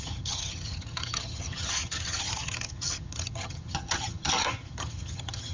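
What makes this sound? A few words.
scissors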